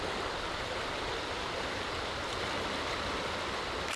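A shallow river rushing steadily over its bed. Near the end, a short sharp mechanical click-whir: a Contax G1 35 mm film camera firing its shutter and motor-advancing the film.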